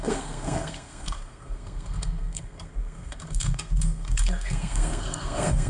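Light, irregular clicks and taps of hands working at a desk, with a few low thumps from handling near the microphone.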